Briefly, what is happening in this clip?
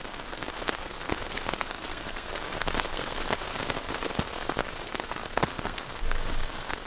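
Heavy rain falling steadily, countless drops hitting a surface, swelling in strength a few times.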